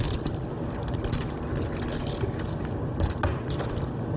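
Clay poker chips clicking together as players riffle and handle their stacks, in quick irregular clusters of sharp clicks.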